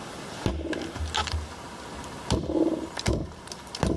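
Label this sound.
machete chopping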